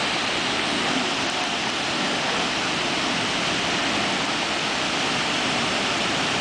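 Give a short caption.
Steady rushing of Brooks Falls and the whitewater rapids below it, an even wash of water noise with no separate events standing out.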